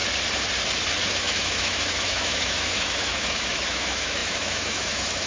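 Small waterfall with a thin stream of water pouring down a rock face into a pool: a steady, even hiss of falling and splashing water.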